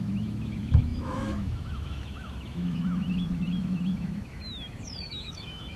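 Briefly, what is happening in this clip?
A bull bellowing in long, low, drawn-out calls, three of them.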